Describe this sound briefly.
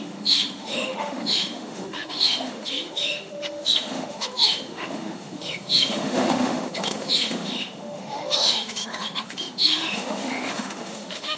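Zebra finches, white ones among them, calling with many short, high, repeated beeping calls, mixed with the flutter of wings as the birds flit about.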